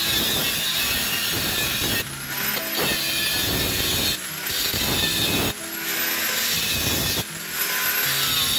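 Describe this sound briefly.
Motor-driven abrasive cut-off wheel grinding through the steel shell of a refrigerator compressor to cut it open.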